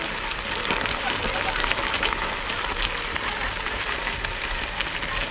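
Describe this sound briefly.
Bicycle tyres rolling over a gravel trail: a steady crackle of gravel under the wheels.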